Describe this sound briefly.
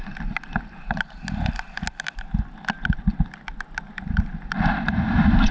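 Seawater sloshing and splashing close by.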